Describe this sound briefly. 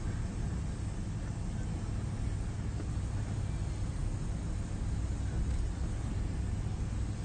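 Steady engine and road noise inside a diesel lorry's cab, cruising at motorway speed: an even low rumble with no change.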